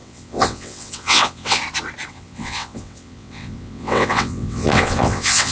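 A large hardback picture book being handled: several soft rustles and taps of paper pages and cover, with a sharper knock about five seconds in.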